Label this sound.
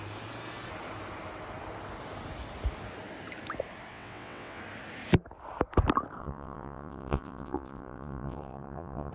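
wind and water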